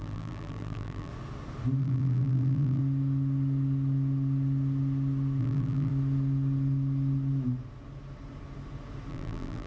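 Ship's horn of the BC Ferries vessel Spirit of British Columbia (its new 2018 horn) sounding one long, low, steady blast of about six seconds, starting about one and a half seconds in and cutting off sharply, over a steady rumble of wind and ship noise.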